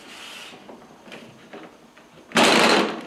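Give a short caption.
Plastic bezel frame of an LED TV being pried off by hand: a few small clicks and rubbing as the snap clips let go.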